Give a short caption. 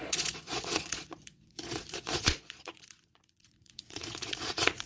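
Scattered clinks, knocks and rattles of a plastic mini food chopper's bowl and lid being handled on a kitchen counter as onion pieces go in, with quiet gaps between, over a faint steady hum.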